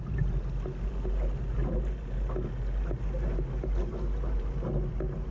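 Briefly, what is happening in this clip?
Laser sailing dinghy under way: water washing steadily along the hull, under a constant low rumble of wind on the microphone, with a few small ticks and knocks.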